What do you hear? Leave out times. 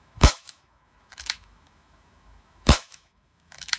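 ASG Dan Wesson CO2 airsoft revolver firing 6 mm glass BBs.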